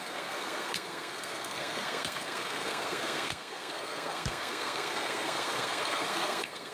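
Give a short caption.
Steady rush of a shallow, rocky river.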